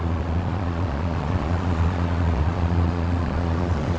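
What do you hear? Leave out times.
Steady road traffic noise, a low rumble with a hiss over it.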